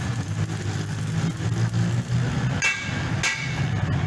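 Arc (stick) welding on a steel cement mixer: a steady low hum with crackling throughout. Near the middle come two sharp, ringing metal knocks about half a second apart.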